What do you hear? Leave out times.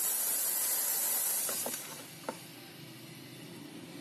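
Espresso machine steam wand blown through on its own.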